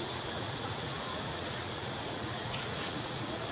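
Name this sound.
insect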